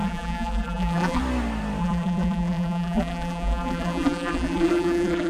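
Off-road vehicle engine running and revving: its pitch swings up and back down about half a second in, then climbs and holds higher before dropping near the end. It is heard from inside a side-by-side's open cab.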